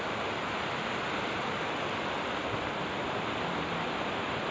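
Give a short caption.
Waterfall and the rocky mountain stream below it, water rushing steadily over and between boulders.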